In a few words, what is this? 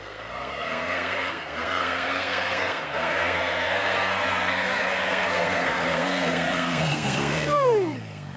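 dirt bike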